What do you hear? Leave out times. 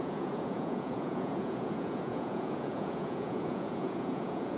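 Steady, unbroken rush of fast-flowing river water tumbling over rocks.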